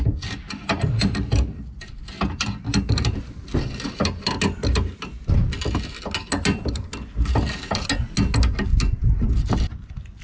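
Ratchet wrench clicking in quick, irregular runs with occasional metal knocks as it turns the bolt on a car's tow-ball mount.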